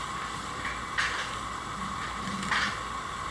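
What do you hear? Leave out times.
Light, irregular clicks and taps of thin wooden pieces being set down and shifted against each other while they are fanned into a stepped propeller blade.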